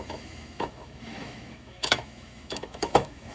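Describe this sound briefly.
Hand screwdriver turning a screw into a projector's plastic lamp bay.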